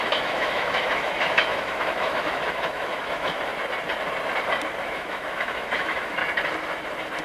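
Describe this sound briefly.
Freight train's wheels clicking and rumbling over the rail joints as the tail of the train, a caboose, rolls away, the sound fading gradually.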